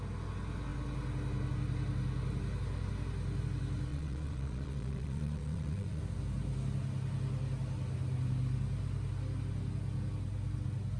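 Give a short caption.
Ferris stand-on zero-turn mower's engine running steadily under mowing load. It fades as the mower drives off.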